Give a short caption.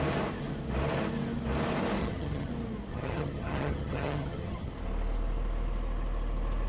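Scattered clicks and knocks in a tractor cab.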